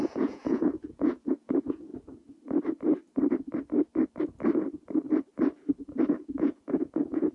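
Parker Jotter fountain pen nib scratching across paper in quick, short strokes, one after another, with a brief pause about two seconds in.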